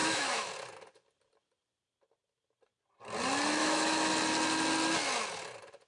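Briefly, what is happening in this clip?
Toastmaster electric fillet knife running in about eight separate bursts while slicing walleye fillets. Each burst rises in pitch as the motor spins up, hums while the blades saw through the fish, and drops away when the trigger is released.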